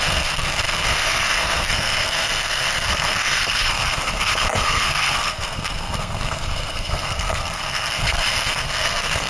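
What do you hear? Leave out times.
Mountain bike rolling fast over a dirt forest trail.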